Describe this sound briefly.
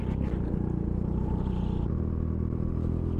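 Go-kart engine running hard under way, heard from the driver's seat.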